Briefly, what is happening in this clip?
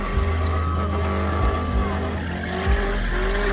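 A spinning car's engine held at high revs while its rear tyres spin and skid through donuts in a burnout.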